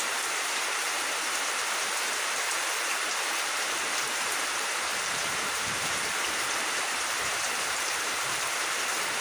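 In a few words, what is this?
rain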